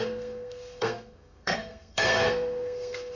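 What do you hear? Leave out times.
A hammer striking the dented steel sleeve of a new exhaust silencer pipe, knocking it back into round over a former. About nine irregular blows, each ringing metallically.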